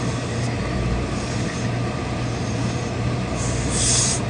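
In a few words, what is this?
steam iron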